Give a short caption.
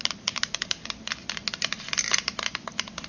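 Fingers tapping, scratching and handling a small paperboard lip tint box: a dense run of crisp taps and crinkles.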